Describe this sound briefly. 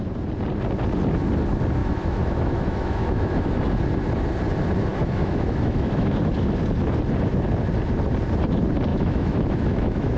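A boat's outboard motor running steadily underway, with wind buffeting the microphone.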